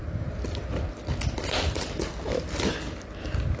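Brown paper and plastic parcel wrapping crinkling and crackling in irregular short bursts as it is cut with scissors and pulled open by hand.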